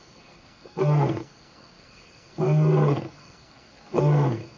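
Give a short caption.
Male African lion roaring a contact call to his scattered pride.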